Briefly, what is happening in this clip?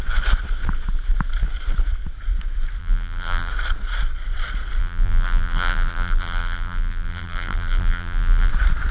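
Wind buffeting the camera microphone, mixed with the hiss and scrape of skis on packed snow during a fast run down a ski slope.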